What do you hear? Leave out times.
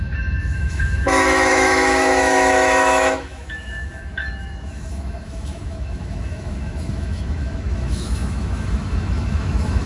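Air horn of BNSF ES44C4 diesel locomotive 3254, leading a freight train, sounding three blasts.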